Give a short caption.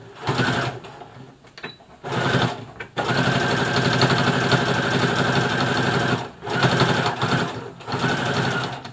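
A Brother FS60X computerised sewing machine stitching through thick denim, running in stop-start spells.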